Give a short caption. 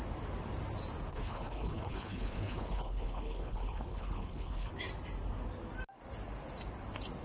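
Steady high chirring of insects, swelling and fading in waves, over a low rumble.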